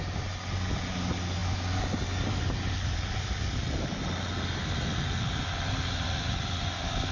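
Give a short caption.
Longtail boat engine running steadily at speed, a constant low drone, mixed with the rushing of water thrown up by the wake.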